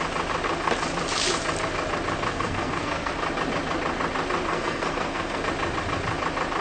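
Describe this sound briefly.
Backhoe loader's diesel engine idling steadily with an even, rapid knocking pulse.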